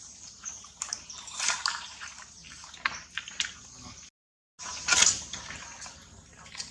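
Macaques eating juicy fruit: irregular wet smacking and squishing mixed with small clicks and rustles. The sound cuts out for about half a second near the middle.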